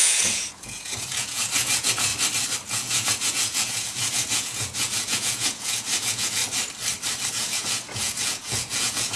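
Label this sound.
grinder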